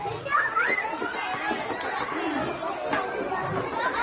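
A group of young children chattering and calling out, many high voices overlapping at once.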